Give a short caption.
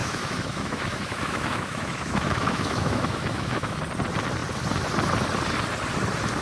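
Shallow surf washing up the sand, with wind buffeting the microphone.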